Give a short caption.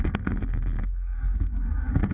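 A sweep-oared rowing shell under way: water rushing and gurgling along the hull.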